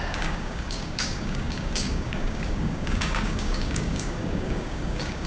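Scattered light clicks and crackles of small hard objects being handled, irregularly spaced, over a low steady rumble.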